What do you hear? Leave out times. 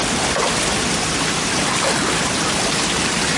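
Steady splashing and trickling of water pouring into a pond, with scattered sharper splashes.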